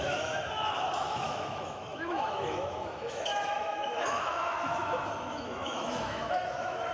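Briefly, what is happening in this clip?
Basketball game play: a ball bouncing on a hardwood gym floor, with players' voices calling out, echoing in a large hall.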